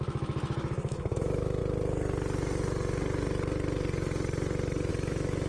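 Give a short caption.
Realtree RT200 minibike's 196cc single-cylinder four-stroke engine, with a custom exhaust, idling steadily.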